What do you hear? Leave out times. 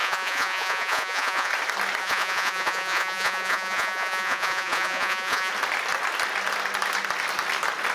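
Guests applauding steadily after the kiss.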